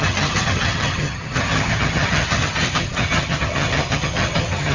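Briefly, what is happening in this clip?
Freight cars of a CSX manifest train rolling past.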